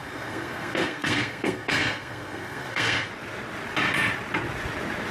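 Claw hammer striking the steel punch of a stainless steel slug mould, pressing soft lead into a 14-grain air-rifle slug. Several sharp metal-on-metal blows come at uneven intervals, some followed by a short ring.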